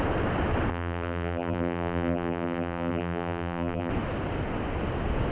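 Steady rushing wind on the microphone with the low rumble of sea surf, no distinct events.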